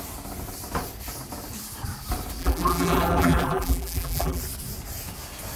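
A chalkboard being wiped with a cloth in uneven scrubbing strokes, loudest about three seconds in.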